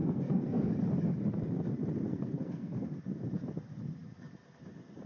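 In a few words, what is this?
boat engine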